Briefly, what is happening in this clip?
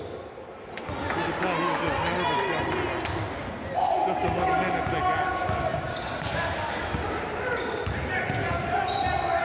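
Basketball game sounds echoing in a school gymnasium: players' and spectators' voices, with a basketball bouncing on the hardwood court.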